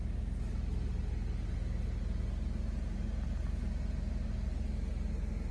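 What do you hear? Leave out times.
Diesel engine of a semi truck idling steadily, heard from inside the sleeper cab as an even, low hum.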